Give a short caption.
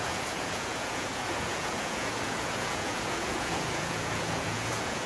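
A steady rushing hiss.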